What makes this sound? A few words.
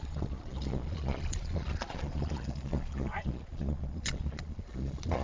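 wind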